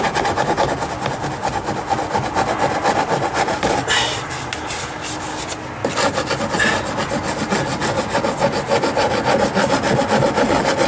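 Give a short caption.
A hand file rasping rapidly back and forth against a weathered wooden stair tread, working off loose paint.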